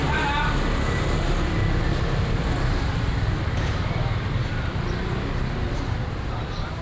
Sec., Yuanji Rd., Ershui Township - in the traditional market area
Walking in the traditional market area, lunar New Year, Traffic sound, Bird sounds
Binaural recordings, Sony PCM D100+ Soundman OKM II